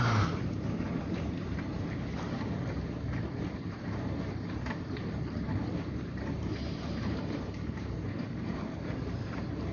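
Miele G977 Plus dishwasher running in its wash/rinse phase on the Economy programme, a steady low hum. About a third of half a second in, a brief loud sound sweeps down in pitch.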